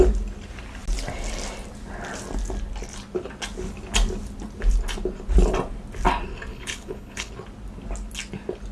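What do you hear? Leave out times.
Close-up wet eating sounds: fingers squishing and mixing rice with curry, and chewing and lip smacks, in a dense run of sharp wet clicks.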